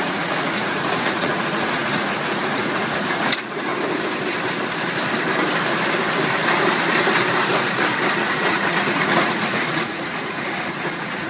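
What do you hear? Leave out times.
Tractor-driven RHB0870 round hay baler running on test: a steady mechanical clatter and rattle of its rollers and drive, with the tractor engine running underneath.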